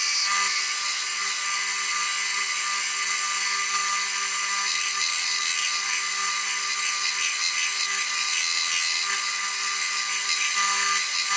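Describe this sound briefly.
Belt grinder running with a steady motor hum, while the steel head of a 4 lb ball-peen hammer is pressed against the abrasive belt, giving a continuous hissing grind as rust is ground off the head.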